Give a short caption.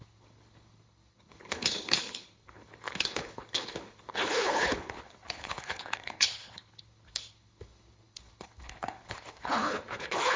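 Foamy pink slime being pressed, pulled and folded by hand, giving irregular clusters of short crackles and pops.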